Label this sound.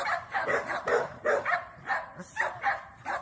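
dog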